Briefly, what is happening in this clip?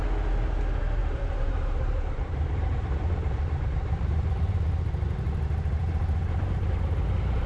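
Motorcycle engine running as the bike pulls away and rides along a street, its note rising and falling as it accelerates, over a steady low rumble of wind on the bike-mounted microphone.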